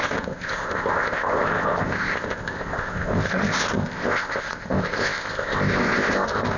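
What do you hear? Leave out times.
Sea kayak driving through choppy waves: water rushing along the hull and splashing over the bow, with frequent sharp slaps as waves hit the boat.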